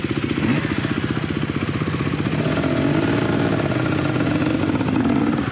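Dirt bike engine running at low revs while being ridden along a trail; the revs lift a little about halfway through and ease again near the end.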